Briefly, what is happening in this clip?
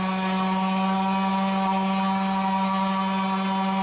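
Random orbital sander running steadily, its pad sanding across the cast-iron table of a Bridgeport milling machine to knock down the high spots. A constant low hum with a stack of overtones, unbroken throughout.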